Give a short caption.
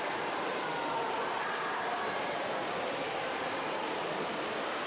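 Steady rush of water in a thermal cave bath, an even, unbroken hiss.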